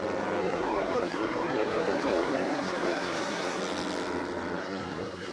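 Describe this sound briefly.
Racing motorcycle engines at high revs, several bikes passing one after another, their pitch repeatedly sliding down and climbing again through gear changes.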